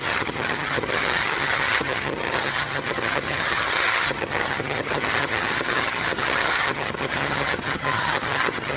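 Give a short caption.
Aerial fireworks bursting: a loud, unbroken crackle of countless small pops from the shells' crackling stars.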